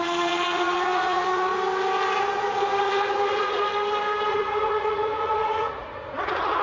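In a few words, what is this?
race car engine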